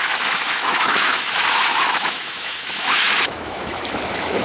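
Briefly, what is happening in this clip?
Wind buffeting the microphone over small waves washing against shoreline rocks.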